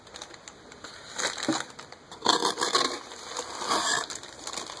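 Clear plastic packaging bag being handled and crinkling, in a few irregular bursts.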